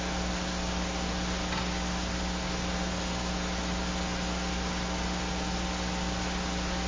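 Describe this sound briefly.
Steady low electrical mains hum over a faint hiss from the sound system, otherwise near silence.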